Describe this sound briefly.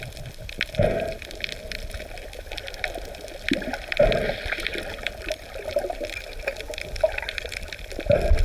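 Water and bubbling heard underwater, muffled, with many scattered sharp clicks.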